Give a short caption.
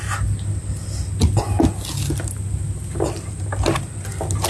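Scattered small knocks and clicks from handling gear in a wooden boat.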